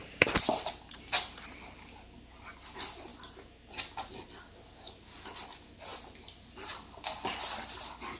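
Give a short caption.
A German Shepherd and a kitten play-fighting on a hardwood floor: scattered, irregular taps and scuffles of paws and claws on the boards, with soft sounds from the dog.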